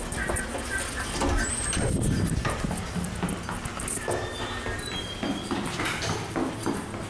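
Footsteps of a person walking on a hard floor, with a louder thump about two seconds in.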